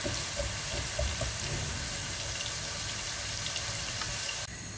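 Finely chopped onions sizzling in oil in a pot while they are sautéed until golden, with a few light taps of a wooden spatula in the first second or so. The sizzle drops to a quieter hiss near the end.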